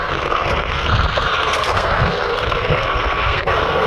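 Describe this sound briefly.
Onewheel Pint electric board rolling over a dirt trail: steady tyre and motor rushing noise with scattered ticks from the ground, and wind buffeting the microphone.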